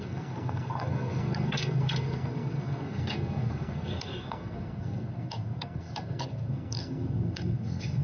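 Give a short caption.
Small metal parts of a VE-type diesel injection pump clicking and clinking as they are handled and fitted into the pump housing.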